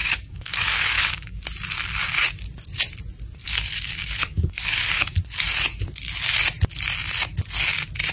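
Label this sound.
scissors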